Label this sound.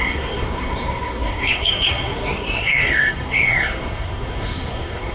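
songbird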